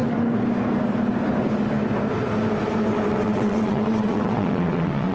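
Touring-car race engines running hard as a pack of cars laps the circuit: a steady, loud engine drone that sags slightly in pitch near the end.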